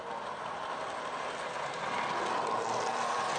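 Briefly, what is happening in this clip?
Lionel Liberty Special toy electric train running around an oval of tubular metal track.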